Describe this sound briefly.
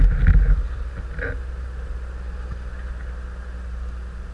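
Dirt bike engines running at low revs on a rocky hard-enduro climb.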